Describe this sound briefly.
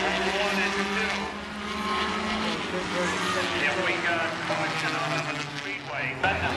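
A pack of four-cylinder stock cars running around a short oval, several engines sounding together, their pitch rising and falling as the cars pass and pull away.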